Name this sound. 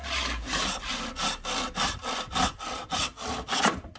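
woodworking hand tool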